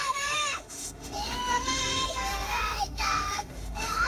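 A young girl singing loudly in long, held, wavering notes, with a steady low rumble of a car cabin underneath.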